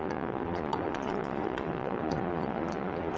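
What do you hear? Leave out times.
Hand-eating sounds: fingers mixing rice and curry on a plate, chewing and mouth smacks, heard as many faint small clicks over a steady, even background noise.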